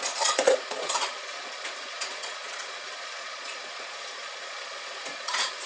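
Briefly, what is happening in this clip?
A few short bouts of clinking and clattering of dishes or utensils over a steady hiss from a kettle popcorn machine warming up.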